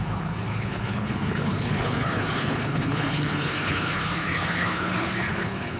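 Distant motorcycles running on a race circuit: a steady low engine drone, with a higher engine note from about one and a half seconds in that slowly changes in pitch as a bike goes round the track.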